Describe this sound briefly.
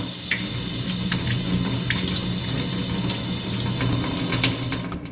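Kitchen tap running into a stainless steel sink, the stream splashing over a lemon being rinsed under it.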